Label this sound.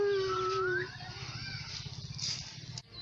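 voice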